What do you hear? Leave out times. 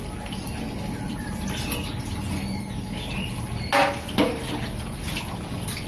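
Water from a tap and hose running over a wet cat and into a stainless steel sink during a bath, with a few sharp knocks and splashes scattered through it.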